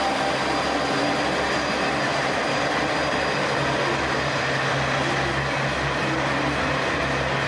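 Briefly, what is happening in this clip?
KiHa 40-series diesel railcar pulling out of the platform.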